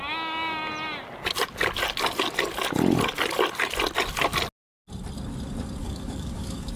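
Milk tea being poured, the liquid splashing in a run of quick irregular spatters, just after a short steady tone. The sound cuts off abruptly about four and a half seconds in, and a steady low noise follows.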